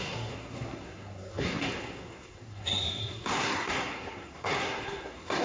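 Badminton rally: rackets striking the shuttlecock about every second, sharp cracks that echo in a large hall, the last loud one a jump smash. Short squeaks of shoes on the court mat come between the hits.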